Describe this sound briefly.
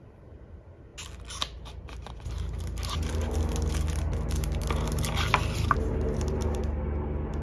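Paper and plastic packaging of a folding fan being handled and opened: scattered sharp crackles and tearing in the first part.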